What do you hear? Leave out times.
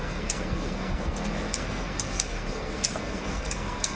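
Large knife scraping scales off a whole pomfret on a wooden block: a scatter of short, sharp, irregular scrapes and ticks over a steady low background rumble.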